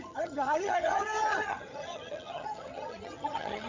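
Several people talking over each other, with one voice shouting loudly and high-pitched from about half a second in until nearly two seconds in.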